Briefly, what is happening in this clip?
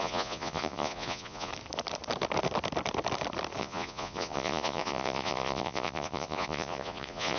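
Dry fishing groundbait being scooped and poured from its bag into a measuring container.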